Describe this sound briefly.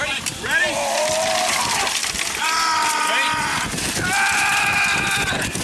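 Several people shouting and calling out over one another.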